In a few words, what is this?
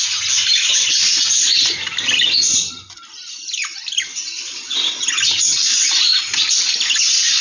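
budgie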